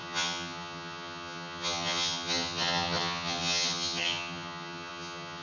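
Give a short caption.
Spatula scraping and clinking against a wok and a ceramic plate as stir-fried pork ribs are scooped out, in about a dozen irregular strokes.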